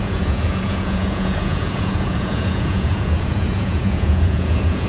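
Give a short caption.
Florida East Coast Railway intermodal freight train's double-stack container well cars and trailer flatcars rolling past: a steady noise of steel wheels running on the rails.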